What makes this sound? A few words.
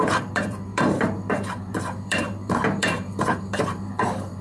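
spoon stirring pan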